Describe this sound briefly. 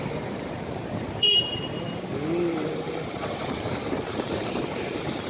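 Street traffic: a motorcycle engine passes close by.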